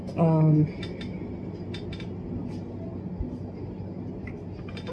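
Tarot cards being handled on a table: faint scattered clicks and light slides of the cards. A brief vocal sound from the reader comes about half a second in.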